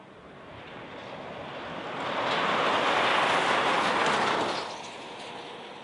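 Road train hauling livestock crates passing at highway speed: engine and tyre noise builds as it approaches, is loudest as the trailers roll by, and drops off sharply about four and a half seconds in once they have passed.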